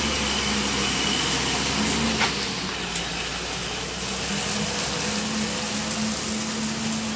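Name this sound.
truck engine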